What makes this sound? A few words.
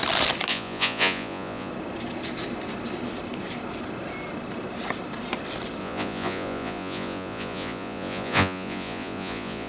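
card pack wrapper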